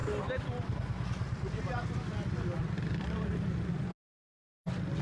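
Low, evenly pulsing rumble of an idling engine under snatches of voice. It cuts out to silence for under a second about four seconds in, then resumes.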